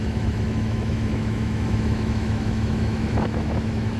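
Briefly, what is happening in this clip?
ATV engine running at a steady pitch.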